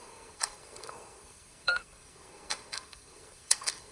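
About six light taps and clicks of a utensil against the mixing bowl and glass baking dish while sticky fudge is scraped into the dish, one of them a short ringing clink about two seconds in.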